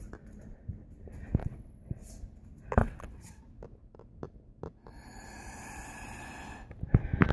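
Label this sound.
blowing through straw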